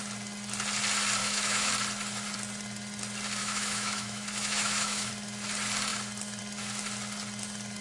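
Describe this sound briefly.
A steady hiss over a low, even hum.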